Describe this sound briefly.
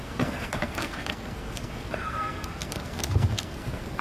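A beekeeper handling hive equipment.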